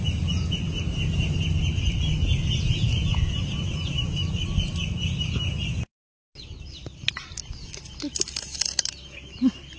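Hens clucking over a steady low rumble and a constant high-pitched hum. A brief dropout comes about five and a half seconds in, and after it the sound is quieter, with scattered clucks and small clicks.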